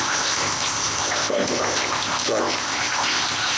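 Thick curry gravy bubbling faintly in a pan as a wooden spatula stirs through it, with a few soft plops.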